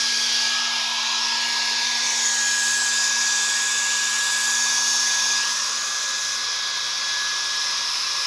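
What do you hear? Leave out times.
Electric hair dryer blowing steadily, a continuous rushing whir with a constant motor hum, as a bathed Persian cat's fur is dried.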